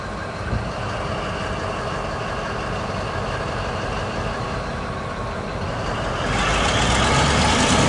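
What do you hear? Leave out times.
Cat D11R dozer's Cat 3508B V8 diesel engine idling.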